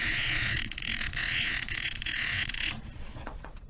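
Seat-belt webbing being fed back into a switchable retractor set to automatic locking mode: a steady hiss of sliding webbing with many quick ratcheting clicks for about three seconds, stopping suddenly as the belt winds fully in. Winding the webbing all the way in resets the retractor to emergency locking mode.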